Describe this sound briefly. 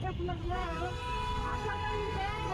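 People talking over a constant low rumble.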